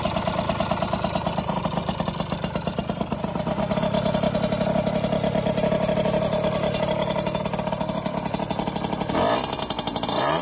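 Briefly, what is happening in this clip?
Freshly rebuilt Derbi Euro 3 50cc liquid-cooled two-stroke single running on its first start after the rebuild, with a steady, fast-pulsing exhaust note.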